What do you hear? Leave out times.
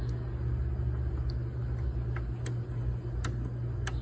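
Steady low electric hum from the starter solenoid area of a 2005 BMW X3's M54 engine while the starter relay terminals 30 and 87 are jumped, with no cranking: power reaches the solenoid but the starter does not turn the engine over. Faint scattered clicks come now and then.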